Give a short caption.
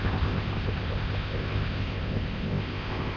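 Mahindra Arjun 555 tractor's diesel engine running steadily under load while driving at full throttle.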